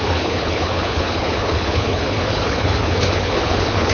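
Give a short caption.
Passenger coaches rolling slowly along the rails during shunting, moved by a CFR 060-DA (LDE2100) diesel-electric locomotive whose Sulzer diesel engine runs with a steady low drone. The sound grows steadily louder as the train comes closer.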